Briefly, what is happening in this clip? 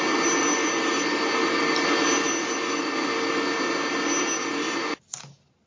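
Sliding table saw running steadily with a whine while a block of wood is pushed through the blade.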